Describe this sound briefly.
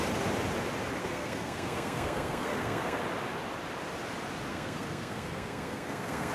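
Ocean surf breaking on a shore.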